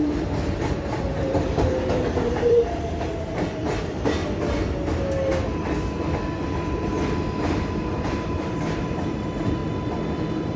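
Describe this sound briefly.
Kawasaki R188 subway car's propulsion heard from inside the car.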